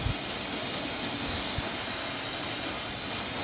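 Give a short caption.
Airbrush spraying paint.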